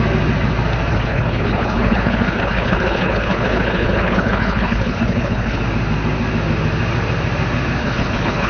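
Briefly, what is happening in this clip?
Ford 7.3 L Powerstroke V8 turbodiesel running steadily with a new tune from a Hydra tuner loaded, heard close to its chrome exhaust tip.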